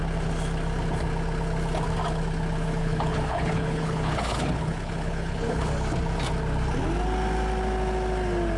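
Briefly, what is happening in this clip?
Skid steer loader engine running under hydraulic load as the pole-grab attachment is worked.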